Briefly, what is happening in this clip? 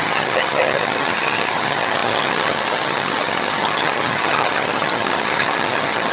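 River water flowing steadily, an even rushing sound.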